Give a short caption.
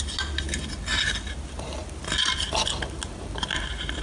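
Small hard-plastic tubs, lids and a clear plastic case handled by hand: scattered clicks, taps and short scrapes of plastic.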